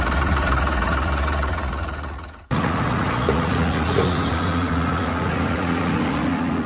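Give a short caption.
Machine drone from RC construction vehicles, with a steady low hum that changes abruptly several times.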